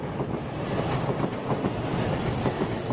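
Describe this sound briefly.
A 15-car JR East Tokaido Line local train, E233 series cars in front and E231 series at the rear, running into the station close by: wheels clattering over rail joints and points.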